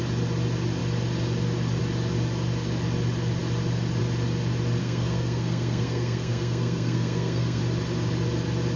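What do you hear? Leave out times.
A steady low mechanical hum, unchanging in pitch and level.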